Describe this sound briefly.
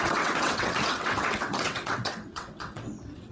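Small audience applauding.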